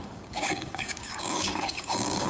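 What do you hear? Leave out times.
Belgian Malinois gnawing on a black rubber Kong chew toy: faint, irregular chewing of teeth on rubber.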